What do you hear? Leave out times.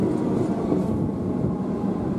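Melbourne Metro electric suburban train running alongside the platform, with wheel and rail noise and a whine.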